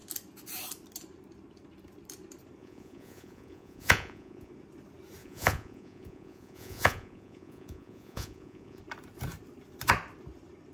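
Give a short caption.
Chef's knife cutting a carrot into strips on a wooden cutting board, over a steady low hum.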